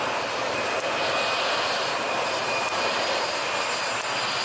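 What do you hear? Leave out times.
An Airbus A320's twin jet engines at high thrust on the takeoff roll: a steady, loud rush carrying a high-pitched whine.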